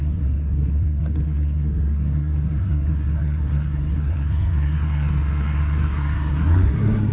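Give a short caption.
Buick Grand National's turbocharged 3.8-litre V6 heard from inside the cabin while driving. Its note holds steady.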